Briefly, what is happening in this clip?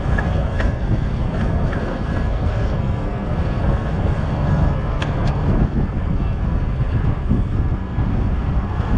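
Wind buffeting the microphone of a moving bicycle as a steady rumble.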